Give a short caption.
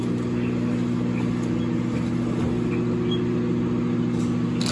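Microwave oven running: a steady low hum.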